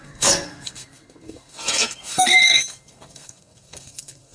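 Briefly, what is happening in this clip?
Steel hammer blows on a truck's steering knuckle arm, knocking the tie rod end's tapered ball joint loose.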